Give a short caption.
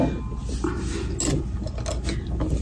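Wing corkscrew being twisted into a wine bottle's cork: small metal clicks and light scraping as the worm turns and the wings begin to rise.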